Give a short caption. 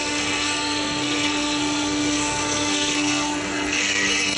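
CNC router spindle running with a steady high whine while machining a wooden board.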